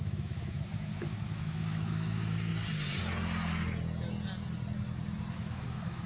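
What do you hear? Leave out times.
A motor vehicle engine running nearby.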